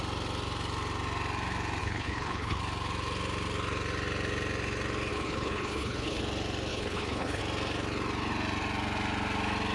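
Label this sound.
sawmill engine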